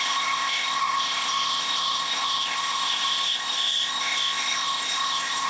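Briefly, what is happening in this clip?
Milwaukee HD18 BS 18-volt cordless portable bandsaw running under load as its blade cuts through a metal tube.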